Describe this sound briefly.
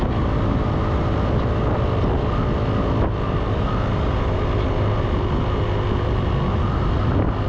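Motorbike engine running under way, with a steady low hum whose pitch wavers slightly. Wind noise buffets the microphone throughout.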